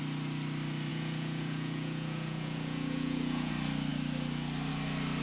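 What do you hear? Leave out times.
Portable generator engine running steadily, a constant hum whose pitch shifts slightly a couple of times as it takes up load.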